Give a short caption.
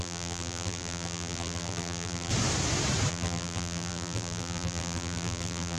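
Steady outdoor background hiss.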